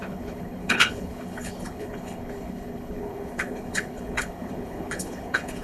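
Small sauce containers handled and set down on a ceramic plate: scattered light clicks and taps, the loudest about a second in, over a faint steady hum.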